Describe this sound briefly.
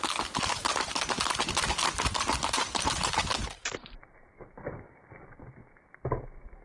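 Shod horses' hooves clip-clopping on a paved road in rapid, overlapping hoofbeats.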